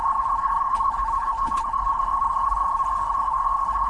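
NAVTEX marine broadcast from 518 kHz received in upper sideband, heard as its SITOR-B data signal: a steady pair of close tones near 1 kHz over band hiss. The data is a Coast Guard bulletin being decoded as it arrives.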